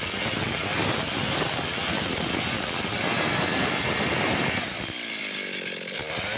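Stihl two-stroke chainsaw running at high revs with its chain cutting into a sawn wooden plank. About four and a half seconds in, the engine note dips and swings in pitch for a moment, then picks back up.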